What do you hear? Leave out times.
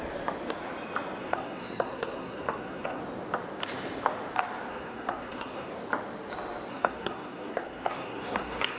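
Celluloid-style plastic table tennis ball being hit back and forth in a long rally: light, sharp clicks from the rackets and the table in an even rhythm, over faint hall ambience.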